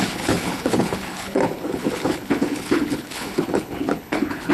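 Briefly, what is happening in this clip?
Irregular clicks, knocks and plastic crinkling from hands handling bags and utensils at a wooden table during food preparation.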